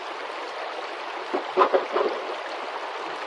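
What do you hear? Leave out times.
Creek water rushing steadily, with a dozen or so short sharp knocks scattered through it as an aluminium high-banker sluice is set up on the bank.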